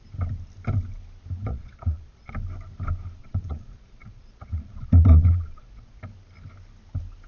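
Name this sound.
kayak hull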